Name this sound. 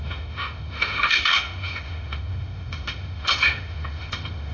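metal clinks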